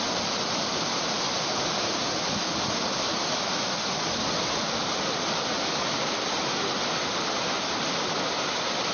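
Man-made waterfall pouring steadily down a rock face: a constant, even rush of falling water, a little brighter in the second half.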